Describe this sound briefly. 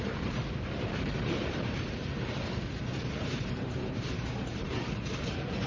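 Boxcars of a freight train rolling past at close range: a steady rumble of steel wheels on the rails, with scattered clacks and rattles from the cars.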